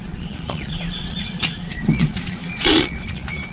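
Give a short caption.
Playing cards being played onto a wooden table.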